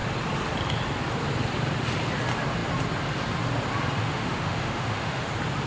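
Steady outdoor background noise: a constant hiss with a low hum, and a few faint short high sounds about a half to two seconds in.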